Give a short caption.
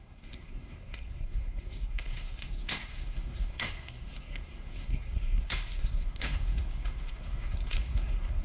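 Machete chopping at dry fallen branches for firewood.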